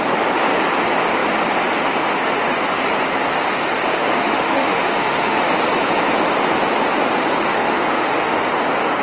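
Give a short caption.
Ocean surf breaking and washing through the shallows.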